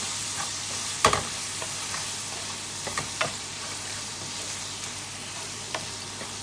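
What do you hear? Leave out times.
Sliced onions and whole spices frying in vegetable oil in an aluminium pot: a steady sizzle.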